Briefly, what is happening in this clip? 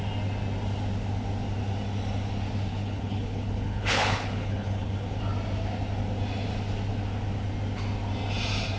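A steady low hum over background noise.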